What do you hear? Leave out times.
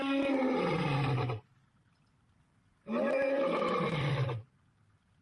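A lion roaring.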